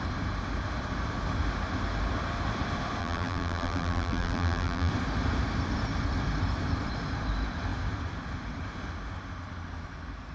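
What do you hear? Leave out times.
Motorcycle on the move, heard mostly as wind rushing over the camera microphone at speed.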